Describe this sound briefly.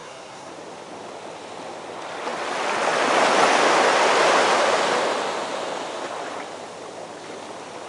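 Heavy storm surf crashing onto rocky ledges.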